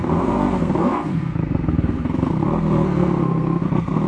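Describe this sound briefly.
Kawasaki KX250F's single-cylinder four-stroke dirt-bike engine running again after a carburettor clean, idling and revved with short blips of the throttle. The running is choppy and uneven for a stretch before settling.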